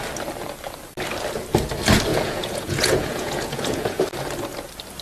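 Shishito peppers being rubbed and swished by gloved hands in a stainless steel bowl of water: wet sloshing and splashing, with two sudden louder moments about two and three seconds in.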